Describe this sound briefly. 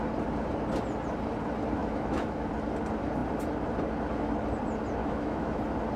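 Diesel locomotive running steadily under power, heard from the train it is hauling: an even engine drone over the rumble of the carriage on the rails, with occasional sharp clicks.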